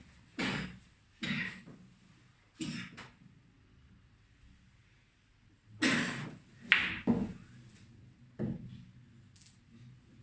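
Billiard balls on a boccette table, rolled by hand, knocking into each other and against the cushions: a spaced series of about eight sharp clacks and thuds, the loudest two close together past the middle.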